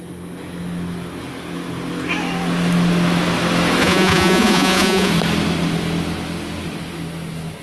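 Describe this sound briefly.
A motor engine passing by.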